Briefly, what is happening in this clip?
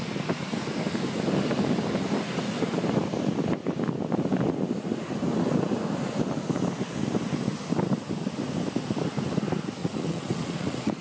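Jet engines of a Boeing 757 airliner running loudly on the runway.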